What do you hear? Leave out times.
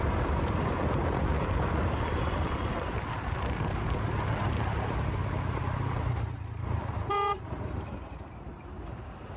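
Road vehicle noise with a steady low rumble and rushing air.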